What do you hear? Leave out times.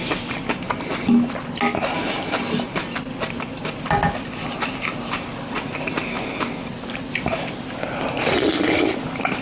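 Close-miked eating of pork and rice soup: chewing with small wet clicks, broken up by a few louder slurps of broth.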